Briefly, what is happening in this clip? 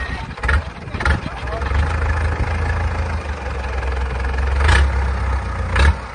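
Kubota DC-70 combine harvester's diesel engine running under load as the loaded machine crawls on its tracks over steel ramp plates.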